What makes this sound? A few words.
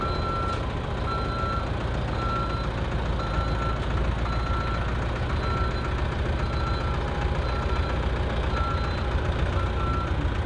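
reversing alarm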